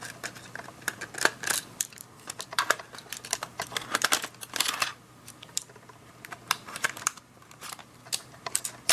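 Irregular small clicks, taps and scrapes of a precision screwdriver working screws out of a Sony Mavica MVC-FD83 camera's plastic and metal body, and of fingers handling its parts.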